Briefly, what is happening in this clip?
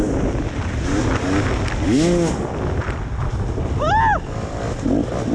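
Two-stroke KTM 300 XC dirt bike engine revving hard and constantly.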